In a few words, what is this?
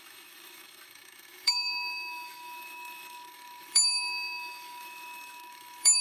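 bell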